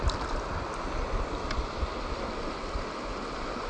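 Shallow creek water running steadily, with wind buffeting the microphone in low thumps and a few faint ticks.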